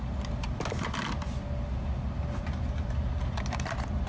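Hot Wheels blister cards being handled: a quick cluster of light plastic clicks and crinkles about a second in and again near the end, over a low steady background hum.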